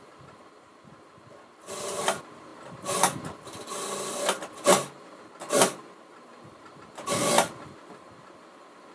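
Cut pieces of blouse fabric rustling and sliding on the worktable as they are folded and arranged by hand, in about six short bursts starting about one and a half seconds in.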